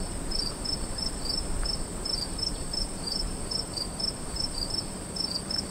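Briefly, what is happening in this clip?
Crickets chirping faintly: a steady high trill with a rapid run of repeated chirps just below it.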